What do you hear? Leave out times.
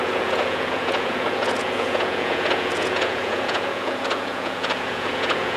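Union Pacific rotary snow plow working through deep snow, pushed by diesel locomotives: a steady engine drone with a hum of several held tones, slowly growing louder as it approaches.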